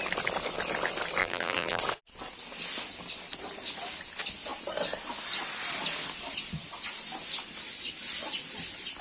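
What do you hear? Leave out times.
Fish and tomato curry bubbling and crackling hard in a wok over a wood fire.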